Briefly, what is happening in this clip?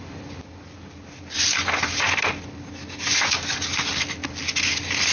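Sheets of printer paper being handled: irregular crisp rustling and flipping, with a few sharp clicks and taps as the stack is knocked together. A faint steady low hum runs underneath.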